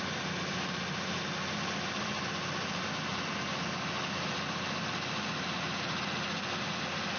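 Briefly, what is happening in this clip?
Diesel engine of a Caterpillar crawler bulldozer running steadily while spreading drainage gravel.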